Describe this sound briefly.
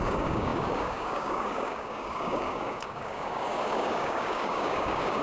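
Small waves washing and breaking on the shore, swelling and easing in a steady hiss, with wind buffeting the microphone now and then.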